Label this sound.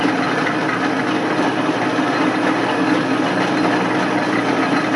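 lathe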